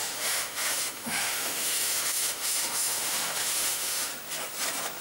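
Shop towel rubbing and wiping inside a Honda CX500 engine crankcase in irregular scrubbing strokes, working at a coating that turns out to be burnt oil that rubs off.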